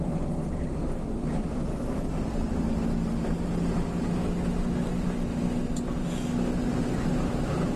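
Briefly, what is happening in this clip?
Front-engined intercity bus's diesel engine running steadily under way, heard from inside the cab near the engine.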